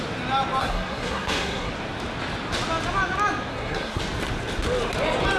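Boxing sparring in a ring: scattered sharp thuds of gloved punches and footwork on the canvas, with voices from the crowd and corners calling out in short bursts.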